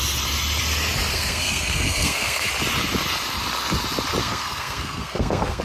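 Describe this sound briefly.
Steady rain with tyres hissing on a wet road as vehicles drive past.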